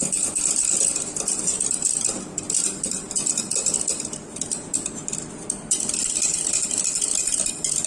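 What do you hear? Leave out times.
A utensil beating yogurt in a plastic jug.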